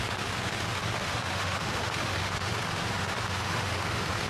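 Steady rain falling on the river and the boat, a dense patter of drops over a low steady hum.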